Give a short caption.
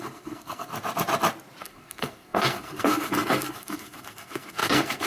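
Oil pastel stick being stroked over drawing paper in short, irregular strokes with brief pauses.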